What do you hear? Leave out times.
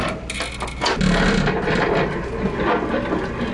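A commercial dough mixer runs, its hook kneading pizza dough against the stainless-steel bowl.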